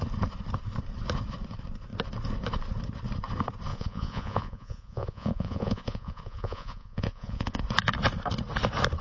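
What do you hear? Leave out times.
Low, gusting wind rumble on the microphone with frequent rattles and knocks from riding downhill over rough ground.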